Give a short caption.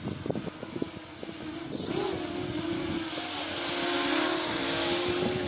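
Parrot Anafi quadcopter's motors and propellers buzzing with a wavering, several-toned whine as it flies low coming in to land.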